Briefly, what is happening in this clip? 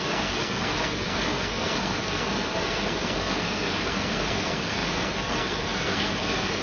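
Steady rush of water flowing through the pipework of a YCM-02 combi drum filter during a flow test.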